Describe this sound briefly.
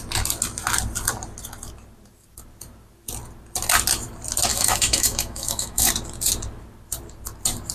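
Sheets of thin scrapbook paper and vellum being handled and shuffled, rustling and crinkling in several short bursts with pauses between.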